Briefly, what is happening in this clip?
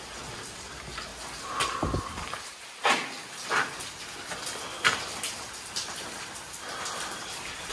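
Steady rain heard from inside a concrete building, with a few scattered sharp taps.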